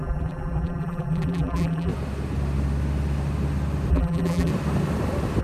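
Engine of a moving vehicle running steadily, with road and wind noise.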